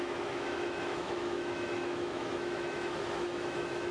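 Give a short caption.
The ferry MV Salish Eagle's engines and shipboard machinery running under way, a loud, steady drone with a constant low hum. Faint high pips repeat through most of it.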